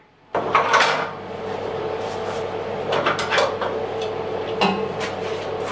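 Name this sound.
metal scraping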